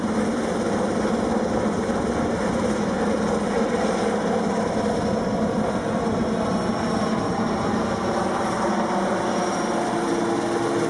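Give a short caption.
Sikorsky S-61N helicopter flying low and close, its main rotor and twin turboshaft engines running at flight power in a steady, loud rotor-and-turbine noise.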